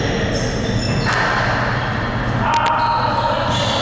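Basketball game in a large echoing hall: sharp knocks of the ball on the hardwood court, once about a second in and twice in quick succession near three seconds, the pair followed by a short squeak, over steady hall noise and distant voices.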